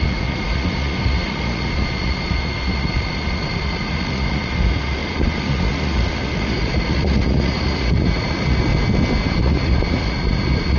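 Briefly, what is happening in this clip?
DJI Phantom 2 quadcopter's electric motors and propellers start up and idle with a steady whine, close to the onboard camera.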